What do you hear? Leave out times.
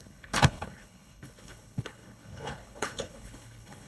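Scattered knocks and clicks of objects being handled and set down.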